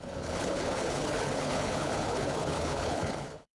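Banknote counting machine running steadily, then dying away about half a second before the end.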